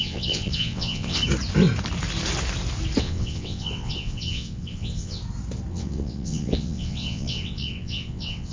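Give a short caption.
Hand saw cutting through a bougainvillea branch in fast back-and-forth strokes, in two bouts.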